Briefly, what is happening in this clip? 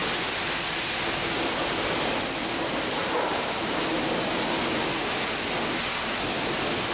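High-pressure water spray from a self-serve car wash wand blasting an ATV's body and wheels: a steady, loud hiss of spray.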